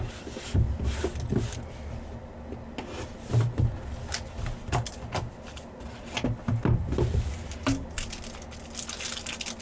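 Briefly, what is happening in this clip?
A hard trading-card box case being handled: scattered clicks and knocks as its latches and lid are worked.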